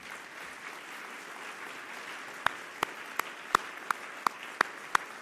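Audience applauding. From just under three seconds in, one louder set of hands claps in a steady rhythm over it, about three claps a second.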